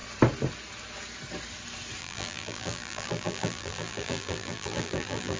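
Marinated sliced beef sizzling in hot oil in a frying pan, stir-fried with a wooden spatula. A sharp knock comes about half a second in, and quick scraping strokes of the spatula run through the second half.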